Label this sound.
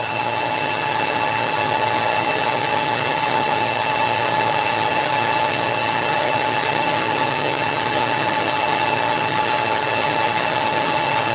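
lathe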